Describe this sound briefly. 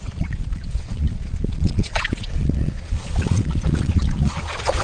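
Wind buffeting the microphone with a steady low rumble, and a few brief splashes and sloshes of water as a pike is let back into the water.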